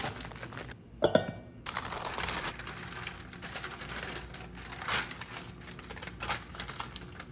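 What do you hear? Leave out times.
Parchment paper crinkling and rustling under a wooden rolling pin as dough is rolled out between the sheets.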